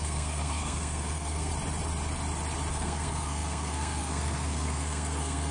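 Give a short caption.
Shantui SD22 crawler bulldozer's diesel engine running steadily under load as the dozer pushes topsoil with its blade.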